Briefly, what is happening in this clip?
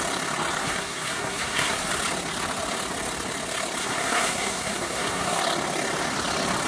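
A CC203 diesel-electric locomotive's engine running steadily under the even rumble and hiss of a moving train.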